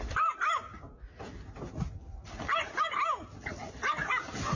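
A puppy yipping and whining in short, high-pitched calls, a few at a time in three quick clusters.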